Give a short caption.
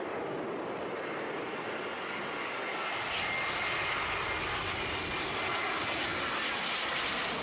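Jet airliner landing on low final approach, its engines running with a steady loud rushing noise.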